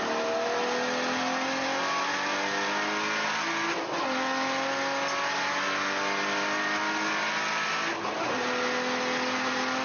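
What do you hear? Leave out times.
Nissan Skyline R32 GTS-t's turbocharged straight-six heard from inside the cabin under hard acceleration on track.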